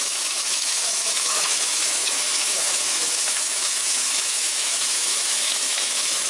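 A grill full of fish sizzling: a steady, even hiss of fat and moisture frying on the hot surface.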